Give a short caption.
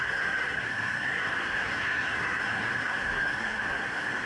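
Busy city street traffic heard from a moving bicycle, with a steady high whine underneath.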